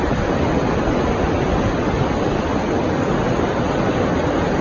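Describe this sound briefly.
Ocean surf breaking on a sandy beach, mixed with wind on the microphone: a steady, even rush of noise.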